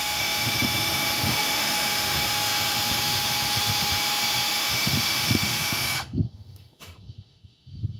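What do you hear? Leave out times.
Cordless drill boring a hole into a dummy egg.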